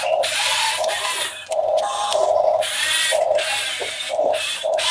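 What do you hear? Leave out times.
HUINA remote-control toy excavator's small electric gear motors whirring in short stop-start bursts as the boom, arm and bucket move.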